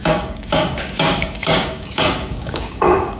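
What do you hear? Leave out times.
Chef's knife slicing mushrooms on a wooden worktop.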